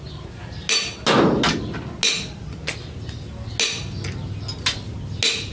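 A handmade machete, forged from a tractor disc-plough blade, chopping through plastic-coated wire laid on a steel post, with a sharp metallic clack at each stroke. Starting about half a second in, there are five hard strikes about a second apart, with lighter knocks between them.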